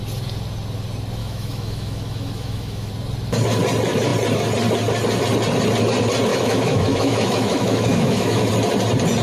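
Steady background din with a low, engine-like hum, stepping up in loudness about three seconds in.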